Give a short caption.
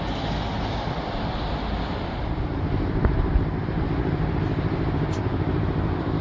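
Steady road-traffic noise: a continuous low rumble of cars queued and moving slowly on the road.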